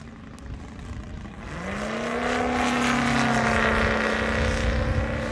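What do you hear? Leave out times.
Model biplane's seven-cylinder radial engine running in flight.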